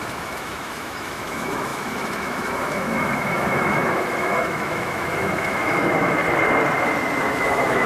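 Airbus A319-131's twin IAE V2500 turbofan engines at climb power overhead: a broad rumbling jet noise that grows louder from about one and a half seconds in, with a steady high fan whine that strengthens through the second half.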